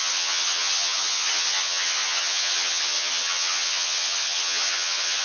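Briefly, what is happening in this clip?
Hailstones falling heavily onto a tiled courtyard floor, a dense, steady hiss of pellets striking the paving.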